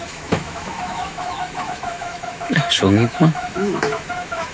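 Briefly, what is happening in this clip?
A hen clucking in long runs of quick, evenly spaced pitched pulses.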